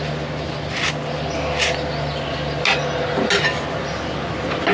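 A metal putty knife and small blade clinking and tapping against a tin and a mixing board while polyester filler is worked: five sharp taps, the loudest about three seconds in, over a steady low hum.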